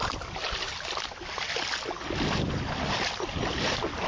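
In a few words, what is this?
wind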